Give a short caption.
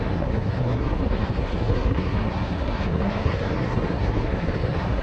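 Steady, loud rush of wind across the microphone held at the open door of a moving train, mixed with the train's running noise on the track.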